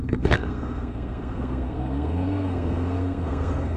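Motorcycle engine running at low speed in slow traffic, its note rising as the bike pulls forward about two seconds in, then holding steady.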